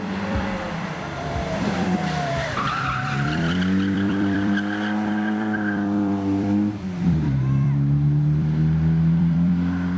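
Historic rally car's engine under hard driving on a tarmac stage. The revs fall as it slows into a bend, with a squeal of tyres, then climb steadily under full throttle. They dip sharply about six and a half seconds in at a gear change and climb again as the car accelerates away.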